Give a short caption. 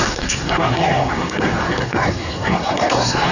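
Sharp knocks of a leather cricket ball being bowled and struck in a practice net.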